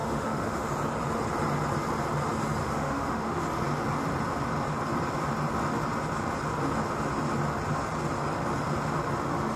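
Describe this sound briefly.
Homemade waste-oil stove burning used engine oil with forced air: a steady blower-and-burner roar with a constant low hum underneath.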